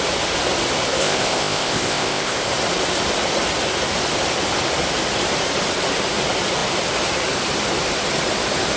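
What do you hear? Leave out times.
A mountain stream rushing over rocks and small cascades: a steady, even rush of water.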